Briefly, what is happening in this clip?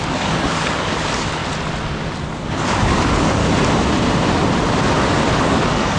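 Ocean surf washing up the sand at the waterline.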